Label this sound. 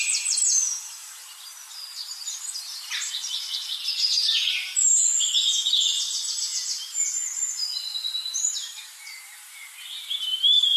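bird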